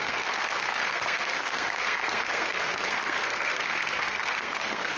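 Lecture-hall audience applauding steadily, many hands clapping at once.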